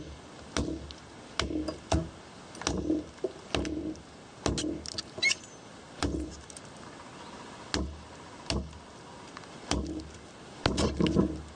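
Ontario RTAK II, a large full-flat-ground chopping knife, chopping into a log: a steady series of sharp strikes of blade into wood, about one a second.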